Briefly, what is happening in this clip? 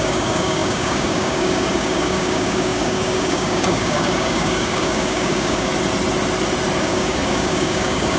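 CGR-155 compact drill rig running steadily at constant power, a continuous machine noise with a few steady tones held throughout.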